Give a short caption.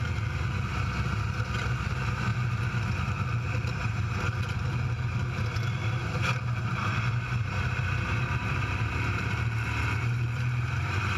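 Desert race car's engine running hard at speed, heard from inside the open cockpit, with a steady drone and road noise. There is no break from start to finish.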